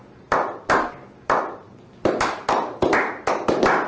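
A slow clap by a small group. Three single hand claps come about half a second apart, then more claps join in and speed up to about four a second. Each clap has a short echoing tail.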